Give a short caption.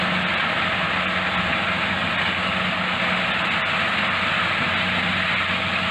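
Corn combine harvester's diesel engine running steadily with its machinery whirring, slowly getting quieter as the harvester moves away.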